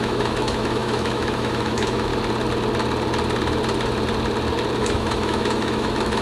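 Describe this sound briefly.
Film projector running: a steady mechanical running noise with a constant hum and faint, even ticking.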